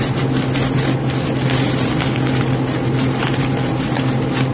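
Sheets of florist wrapping paper rustling and crackling in short scattered ticks as they are handled and laid flat, over a steady low hum.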